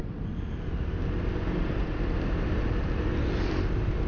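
Motor scooter riding at road speed, heard from a helmet-mounted microphone: steady wind rush and road rumble over a faint, even engine drone. A single sharp knock right at the start, and a brief swell of hiss about three and a half seconds in.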